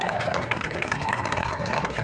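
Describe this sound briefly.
Stadium crowd clapping and cheering.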